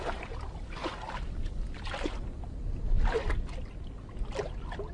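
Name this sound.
water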